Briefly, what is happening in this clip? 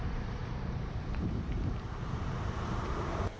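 Wind buffeting the microphone, with a motor vehicle passing.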